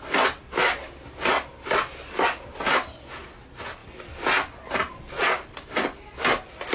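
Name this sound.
spoon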